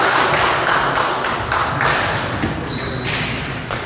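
Table tennis ball clicking in quick, even succession against table and bats, echoing in a large hall, with a brief high squeak about three seconds in.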